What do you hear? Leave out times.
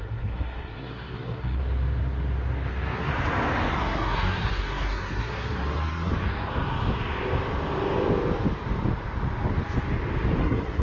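A moving car heard through a car-mounted action camera: wind buffeting the microphone over a low road and tyre rumble.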